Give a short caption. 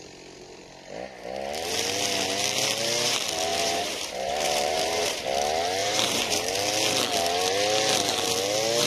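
Alpina Star 55DP petrol brushcutter's two-stroke engine running low.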